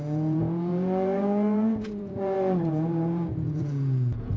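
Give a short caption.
Honda Civic SiR's DOHC VTEC four-cylinder engine heard from inside the cabin, revving up under acceleration.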